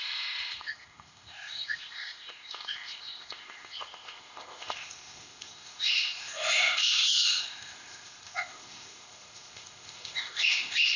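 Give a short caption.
Alexandrine and Indian ringneck parakeets calling: short chirps and squawks, some sliding in pitch, coming one at a time at irregular intervals with quiet gaps between.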